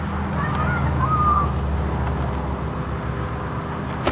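Steady low hum of an idling vehicle engine. A brief high squeak comes about a second in, and one sharp knock near the end.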